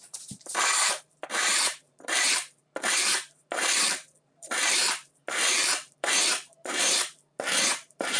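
A rusty steel Japanese kitchen-knife blade rubbed by hand back and forth on a sheet of sandpaper, about eleven rasping strokes a little over one a second. It is the sanding that takes the rust off the blade.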